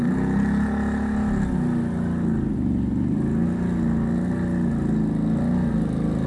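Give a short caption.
Can-Am Renegade X mr 1000R's V-twin engine running under load and revving up and down as the ATV works through a flooded, muddy trail.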